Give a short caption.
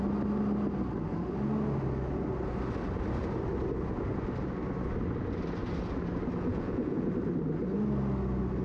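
Cat D5K bulldozer's diesel engine running steadily under load while pushing rock and dirt with the blade. Its pitch dips briefly and recovers several times.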